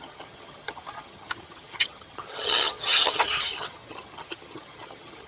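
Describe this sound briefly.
Close-up mouth sounds of a man eating rice with his fingers off a banana leaf: scattered clicks and smacks.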